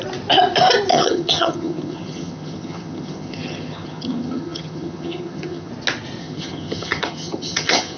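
A short run of sharp coughs about a second in, from the burn of hot-sauce-spiced instant noodles. A few separate clicks follow near the end as a plastic water bottle is raised and drunk from.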